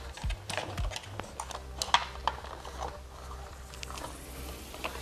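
Scattered light clicks and taps of a small flathead screwdriver and plastic wiring connectors being handled while the locking tab on a motorcycle turn-signal plug is pried up.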